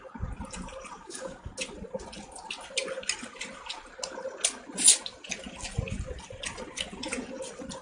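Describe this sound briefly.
Fingers squishing and mixing wet rice and dal and tearing at a piece of chicken curry on a plate: many small wet crackling clicks and smacks.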